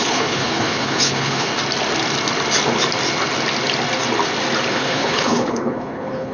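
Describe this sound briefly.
Bathroom tap running into a basin, the water splashing over a hand held in the stream.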